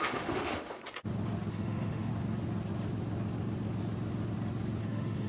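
Rustling and knocking handling noise as a wood-and-wire chicken tractor is moved, cut off about half a second in; then a steady high chirring of insects such as crickets, over a low steady hum.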